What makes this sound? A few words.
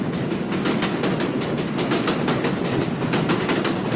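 subway train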